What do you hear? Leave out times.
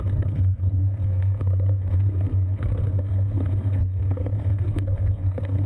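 Steady, loud low rumble picked up by a GoPro Hero 2 mounted on a bicycle's seat post while riding over wet pavement: road vibration and wind on the camera.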